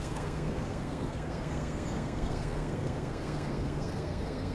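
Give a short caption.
Steady rush of flowing river water, with a faint low hum running through most of it.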